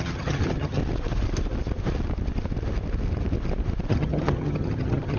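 Strong storm wind buffeting the microphone, a steady loud low rumble of rushing air.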